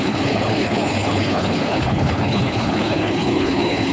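Heavy diesel engines running hard and steadily: a Hino 500 dump truck pulling through deep mud, with an excavator working close by. A steady high whine runs above the low rumble.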